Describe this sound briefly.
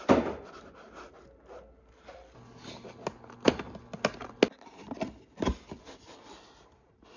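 Objects being handled close up: a string of clicks, taps and knocks with some rubbing and scraping, spread over several short edited clips.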